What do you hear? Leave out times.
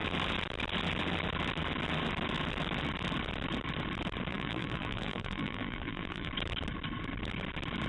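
Loud, continuous engine of a small open-cockpit racing car heard from its onboard camera, running at speed around the track, its pitch shifting as the driver works the throttle through the corners.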